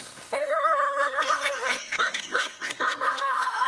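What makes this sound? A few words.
dog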